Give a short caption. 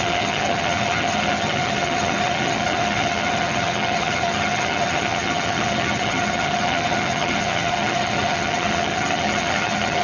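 Steady hum of a running electric machine.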